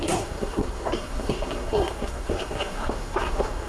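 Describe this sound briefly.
Close-miked chewing of sausage and rice cake from a sotteok skewer: continuous wet mouth clicks, with a few louder sharp smacks scattered through.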